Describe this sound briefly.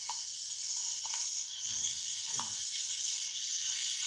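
Steady, high-pitched chorus of insects.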